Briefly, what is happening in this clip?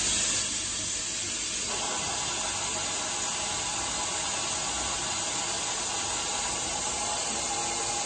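Okuma LT10-M CNC lathe running through a machining cycle.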